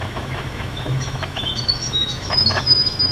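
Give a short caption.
Grey fantails at the nest.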